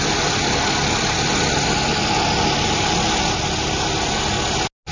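Steady, unchanging machine drone with hiss, like a running motor, which drops out for a moment near the end.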